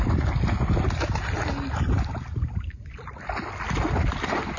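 Splashing in shallow seawater as a small dog runs through it, with wind rumbling on the microphone. The splashing eases off briefly about halfway, then picks up again.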